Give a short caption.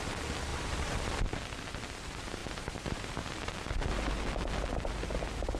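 A rapid, irregular clatter of sharp clicks over a steady hiss.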